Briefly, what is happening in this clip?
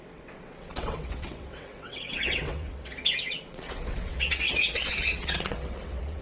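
Lovebirds flapping their wings.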